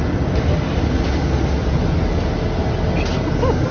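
Steady low rumble inside a moving city bus: engine and road noise heard from the passenger seats.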